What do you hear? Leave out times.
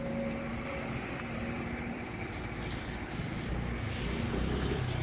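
Heavy diesel machinery running steadily amid street noise.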